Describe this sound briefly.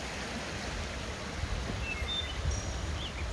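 Steady rush of a small creek.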